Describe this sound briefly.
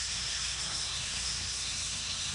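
Stick welding on steel: the arc crackles and sizzles as a vertical weld bead is run.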